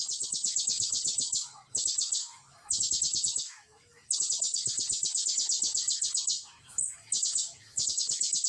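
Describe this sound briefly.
Caged kolibri ninja sunbird singing rapid, dense high-pitched trills.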